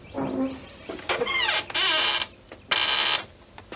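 Bird calls: a run of falling chirps, then two short buzzy trills of about half a second each, the second a moment after the first.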